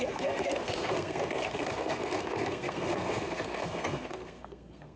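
Plastic shaker bottle of protein shake shaken hard by hand: a fast, rattling slosh that stops about four seconds in.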